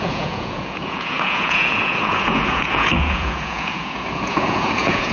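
Ice hockey play close to the goal: skate blades scraping and carving the ice, with a sharp knock about three seconds in and another thump near the end.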